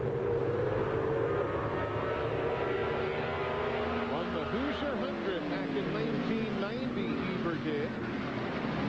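USAC Silver Crown race cars running at full throttle on the oval, their engines a steady drone. From about the middle several engine notes rise and fall in pitch as cars pass by.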